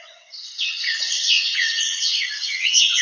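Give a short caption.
Many small birds chirping and singing, with whistled calls and fast trills overlapping almost without a break.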